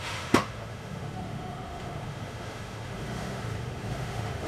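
Steady low rumble of street traffic, with wind buffeting the microphone. There is one sharp click about half a second in.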